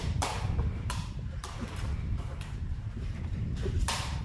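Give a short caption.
Hollow knocks of a sepak takraw ball being kicked and bouncing on a concrete floor.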